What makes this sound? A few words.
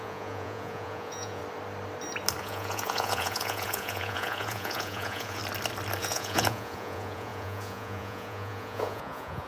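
water dispenser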